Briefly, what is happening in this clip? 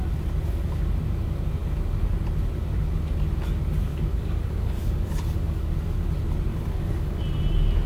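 Steady low hum and rumble of room background noise.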